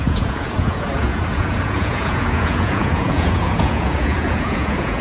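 Street traffic noise: a steady rumble of road vehicles.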